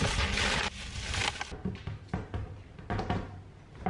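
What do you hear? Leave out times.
Plastic grocery bags rustling as they are handled and loaded into a car trunk.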